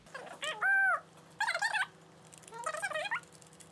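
Three short, high-pitched, voice-like calls about a second apart, each rising then falling in pitch.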